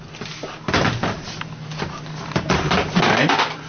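Scattered sharp clicks and knocks of hard plastic being handled: a 3D-printed stock being fitted onto a plastic toy blaster's body.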